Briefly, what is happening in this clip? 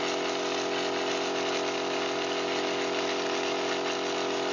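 Air compressor running steadily, driving the garden-sprayer aircrete foam generator as it pushes foam out of its nozzle.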